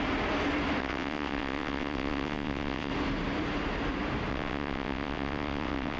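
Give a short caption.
A train running in the station: a steady noise with a constant hum under it, unchanged throughout.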